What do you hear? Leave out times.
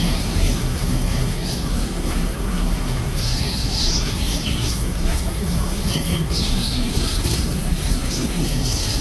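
Small finches of a walk-in aviary chirping: short, high chirps come scattered and irregular all through, over a steady low rumble.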